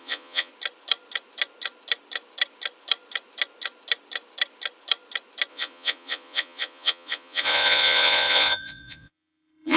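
Kitchen timer ticking fast and evenly, about four or five ticks a second, for roughly eight seconds. Then it rings briefly, and a single short ding follows near the end, signalling that the baking time is up.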